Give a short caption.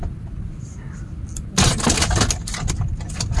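Wind rumbling on the microphone in an open boat.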